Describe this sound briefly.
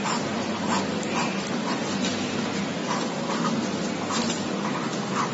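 Coloured pencil drawing on sketchbook paper: a series of short strokes at irregular intervals.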